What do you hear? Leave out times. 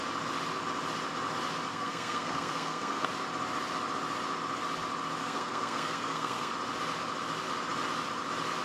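Tornador compressed-air cleaning gun blowing, a pitched whine over a hiss that rises as it starts.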